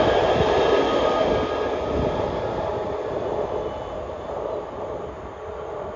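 Øresundståg electric multiple unit running past on the rails and pulling away. Its wheel-and-rail rumble is loud at first and fades steadily as the train recedes.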